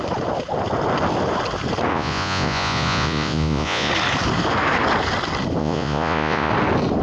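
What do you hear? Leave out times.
Wind rushing over the microphone of a camera carried downhill on a ski slope, with the hiss of sliding on packed snow.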